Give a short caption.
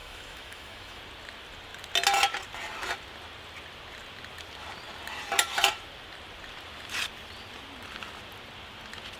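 Steady hiss of an outdoor cooking camp.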